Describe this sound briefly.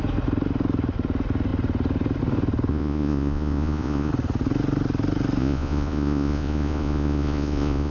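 Dirt bike engine running steadily at an even, low throttle on a trail ride, heard from the bike being ridden. A few faint knocks come through now and then.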